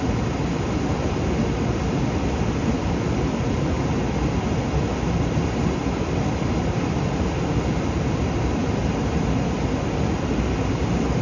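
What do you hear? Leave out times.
Steady cockpit noise of an aircraft in high-altitude flight: an even, unbroken rush, heaviest in the low end.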